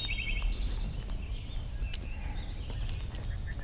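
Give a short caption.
Outdoor ambience: a steady low rumble with a few short high chirps and some small scattered clicks.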